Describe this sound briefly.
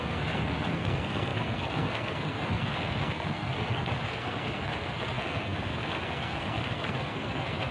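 Heavy rain falling steadily on a tin roof.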